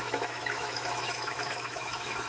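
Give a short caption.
Water from the algae turf scrubber's slot pipe running and splashing down the screen in a steady, even rush, under a constant low hum.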